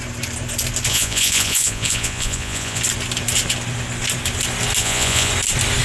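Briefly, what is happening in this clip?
Small merchandise items being handled and unpacked by hand: scattered light clicks and rattles.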